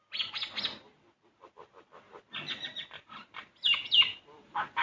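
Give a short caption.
Common myna calling: a run of harsh, raspy chatters and squawks.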